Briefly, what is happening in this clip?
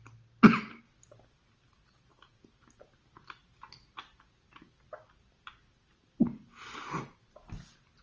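A man coughing and clearing his throat over and over into his fist, a sharp reaction to a mouthful of sushi heaped with wasabi whose vapours go up his nose.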